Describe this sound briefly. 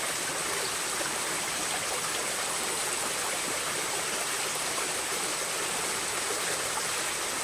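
A shallow jungle river flowing over rocks: a steady, even rush of water, with a thin, steady high tone running over it.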